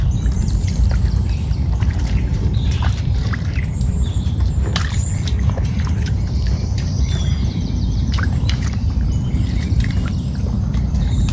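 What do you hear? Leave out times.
Outdoor ambience: a steady low rumble with scattered sharp clicks and pops, and faint short bird chirps now and then.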